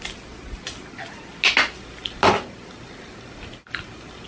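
A few short, sharp snaps and crackles, the loudest three between about one and two seconds in, as sour cream is squeezed over a foil tray of Dorito and Hot Cheeto nachos and the chips are handled.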